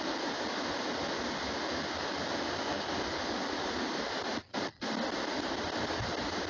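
Radio static from an S-Box ghost scanner sweeping through radio channels: a steady hiss that cuts out twice, very briefly, a little under four and a half seconds in.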